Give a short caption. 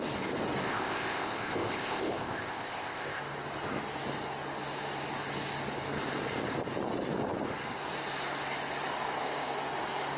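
British Airways Boeing 787-9 with Rolls-Royce Trent 1000 engines at low taxi thrust as the airliner rolls along the taxiway: a steady jet hum.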